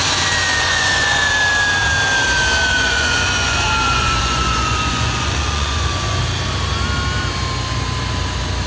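Jet engine winding down: its turbine whine falls steadily in pitch over a loud rushing noise and low rumble, the sound of the engine spooling down after being throttled back.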